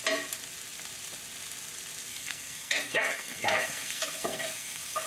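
Mushrooms and snow peas sizzling in a cast iron skillet. A metal spatula scrapes and knocks against the pan as they are stirred, once just after the start, in a cluster about two and a half seconds in, and again near the end.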